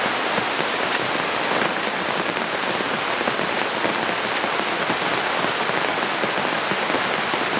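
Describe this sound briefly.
Heavy rain falling steadily on tent fabric and wet ground, an even hiss.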